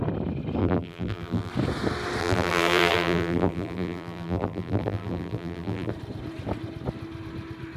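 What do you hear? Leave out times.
Honda CB350 RS's single-cylinder engine running at idle, with a rapid, even thud from the exhaust.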